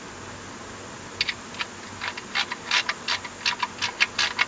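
Quick, irregular metallic clicking that starts about one and a half seconds in, from work on the new oil pan drain plug as it is turned into the repaired thread.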